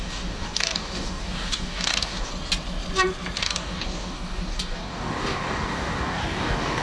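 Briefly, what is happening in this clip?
A Cat 225DLC excavator's diesel engine runs with its hydraulics working, with scattered metal clanks and clicks from the stick and bucket linkage as a bucket is picked up off a trailer.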